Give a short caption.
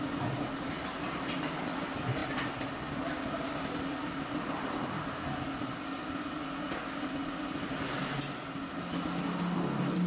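Steady machine hum of tyre-shop equipment.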